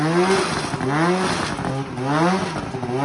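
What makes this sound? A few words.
snowmobile engine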